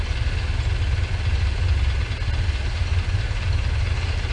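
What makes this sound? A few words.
tractor engine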